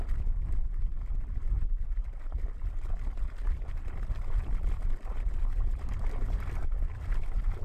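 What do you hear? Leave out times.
Water gushing steadily from the outlet pipe of a water-wheel drum pump and splashing down into a stream.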